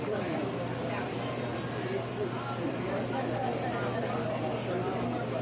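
Indistinct voices of several people talking at once, over a steady low hum.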